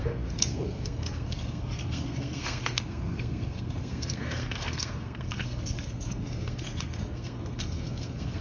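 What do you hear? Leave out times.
Sidemount tank rigging being handled: scattered light clicks and clinks of stainless steel clips and D-rings, with rustling nylon webbing, over a steady low hum.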